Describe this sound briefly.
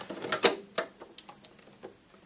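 Metal handling noise from a Mac Pro drive bay.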